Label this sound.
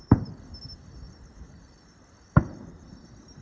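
fireworks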